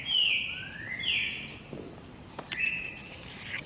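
A bird calling: several high, drawn-out notes, some sliding down in pitch and one sliding up, then a longer even note near the end, with a couple of faint clicks between them.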